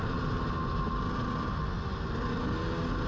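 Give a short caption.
KTM two-stroke dirt bike engine running while riding along, with heavy wind rumble on the microphone.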